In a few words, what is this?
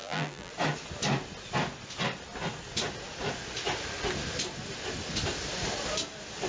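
steam locomotive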